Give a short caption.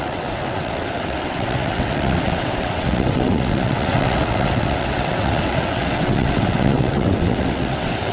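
Heavy surf breaking and washing over a rocky shoreline.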